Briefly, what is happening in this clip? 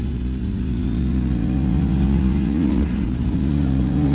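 KTM 950 Adventure's V-twin engine pulling hard under acceleration.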